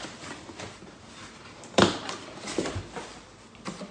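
Cardboard shipping box being opened by hand, its flaps pulled and bent back, with one sharp, loud noise about two seconds in and a few lighter cardboard scrapes and knocks after it.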